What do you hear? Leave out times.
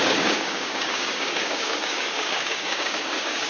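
Loaded covered grain hopper cars of a freight train rolling past at steady speed: a continuous rumble and rattle of steel wheels on rail, with faint clicks over the rail joints.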